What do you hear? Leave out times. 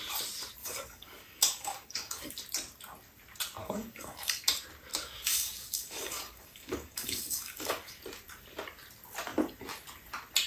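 Two people chewing and smacking their lips while eating fried chicken with their hands.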